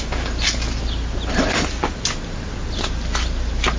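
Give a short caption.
Scattered light clicks and knocks of parts and tools being handled and set down.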